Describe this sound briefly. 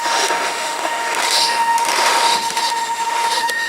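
Scale RC crawler driving over forest-floor debris: irregular crackling and rustling of twigs and litter under its tyres, over a steady high-pitched whine.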